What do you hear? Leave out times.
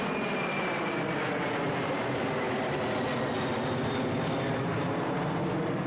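Boeing 747-400's four jet engines at climb power as the airliner passes low overhead and climbs away. Loud, steady jet noise.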